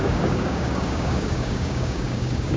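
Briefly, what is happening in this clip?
Tornado roaring.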